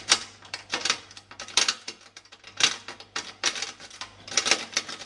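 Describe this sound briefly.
A metal wafer rake scrubbed in and out of a mailbox's wafer lock.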